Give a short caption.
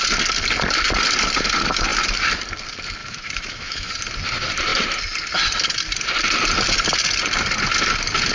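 Mountain bike descending a rough, rocky dirt trail: continuous rattle and clatter of the bike and its tyres over loose stones and gravel, with a steady high whine underneath.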